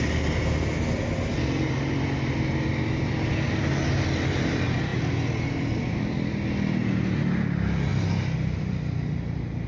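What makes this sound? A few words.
engine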